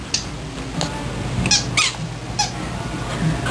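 Rubber squeaky toy ball squeaking in short, high squeaks, several times about a second apart, as a dog goes after it, over a low steady hum.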